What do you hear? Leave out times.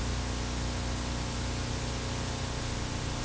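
Steady low electrical hum under an even hiss.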